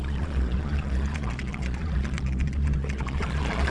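Steady low wind rumble buffeting an action camera's microphone, with water lapping against the rocks. A patter of faint ticks comes through in the middle.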